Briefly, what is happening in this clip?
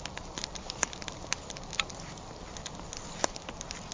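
Irregular crackling and sharp pops from a campfire and scrambled eggs frying over it in a small copper frying pan, stirred with a wooden spatula.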